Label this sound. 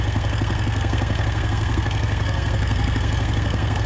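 motorcycle engine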